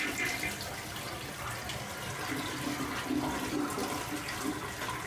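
Toilet flushing: water rushing and swirling down the bowl.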